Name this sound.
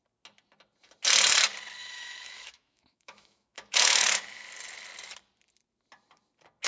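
impact wrench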